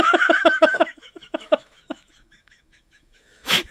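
Laughter in quick repeated bursts that trails off after about two seconds, followed by a pause; shortly before the end, a single short, sharp burst of noise.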